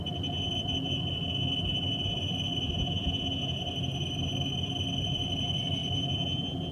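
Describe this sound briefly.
Metal lathe turning a bar while the cutting tool peels off long stringy chips: a steady machine hum with a thin, high whistle from the cut.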